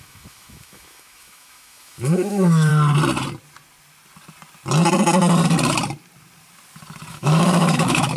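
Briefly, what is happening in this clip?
Lion roaring, a territorial roaring bout of about ten calls. It opens with long moaning roars.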